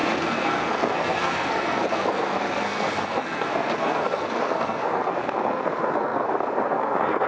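Wind rushing steadily over the microphone of a Yamaha Enticer 125 motorcycle riding along a road, with the bike's engine running underneath. A brief high beeping comes near the end.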